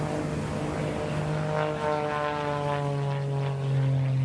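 Single-engine propeller aerobatic plane in flight: a steady, loud engine and propeller drone whose pitch sinks slowly through the second half as it moves away.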